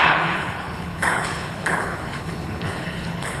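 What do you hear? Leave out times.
Table tennis balls clicking.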